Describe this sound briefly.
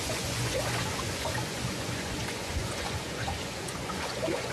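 Small lake waves lapping and splashing against the shoreline rocks in a steady wash of water.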